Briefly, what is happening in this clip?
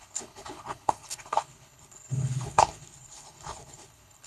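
Kittens' paws and claws scrabbling and tapping on a wooden floor as they play, in faint scattered scratches and clicks.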